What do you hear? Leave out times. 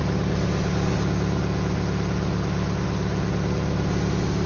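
Mitsubishi Chariot Grandis idling, heard right at the tailpipe: a steady low engine note under a loud rushing sound.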